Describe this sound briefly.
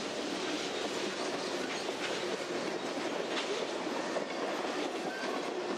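Freight cars of a long train rolling past on the rails: a steady wheel-on-rail rumble with regular wheel clicks over the rail joints.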